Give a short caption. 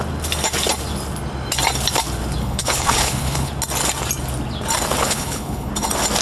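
Shovel digging into rubble-strewn soil.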